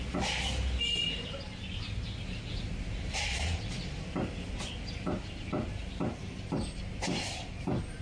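Chinese cleaver chopping roast meat on a thick round wooden chopping block: seven sharp chops about two a second, starting about halfway through.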